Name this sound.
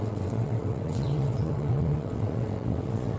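machine hum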